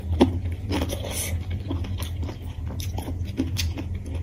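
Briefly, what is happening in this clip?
A person chewing and biting baked whole chicken, with many small clicks of mouth and food sounds throughout.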